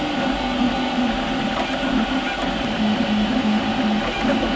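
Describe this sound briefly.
Robo3D FDM 3D printer at work: the stepper motors whir as the print head moves, their whine stepping up and down in pitch with each move, over a steady hum.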